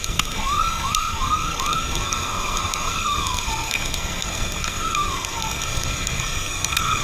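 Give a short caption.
Escort motorcycle siren: a quick run of short rising whoops.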